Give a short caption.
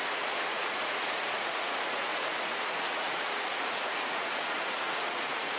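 Steady, loud hiss of heavy rain, with soft regular scuffs of footsteps at walking pace.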